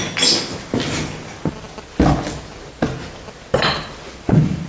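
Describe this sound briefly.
Footsteps crossing rubble and broken tiles on a concrete floor: about eight uneven steps, each a sharp scuff or crunch with a short ring of reverberation from the bare rooms.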